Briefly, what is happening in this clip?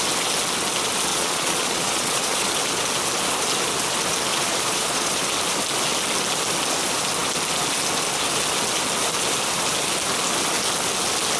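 Steady rain.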